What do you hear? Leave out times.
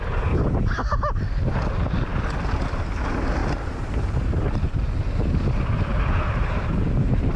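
Heavy wind buffeting the microphone over the rumble of a mountain bike's tyres on a dirt trail, ridden downhill at speed.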